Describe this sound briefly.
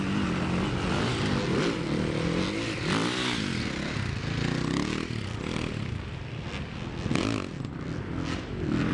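Dirt bike engines running hard, their pitch rising and falling as they rev.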